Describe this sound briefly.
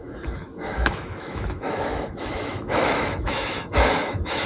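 A man breathing hard and out of breath after a basketball game.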